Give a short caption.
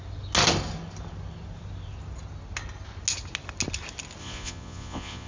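Sharp knocks from work on a wrought iron patio chair's feet with a mallet.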